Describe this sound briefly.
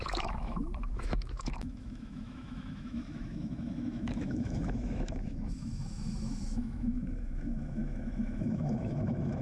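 Muffled underwater sound of scuba divers' exhaled regulator bubbles, a dense low rumbling and gurgling, with a few short higher hisses.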